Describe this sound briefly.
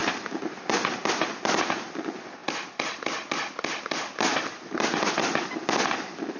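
Raccoon Fireworks 42-shot, 1.2-inch 1.4G pro firework cake firing.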